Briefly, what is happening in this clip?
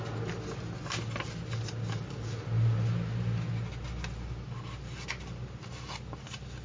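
Square origami paper being folded and creased by hand on a wooden table: rustling with scattered sharp crinkles and clicks as the creases are pressed.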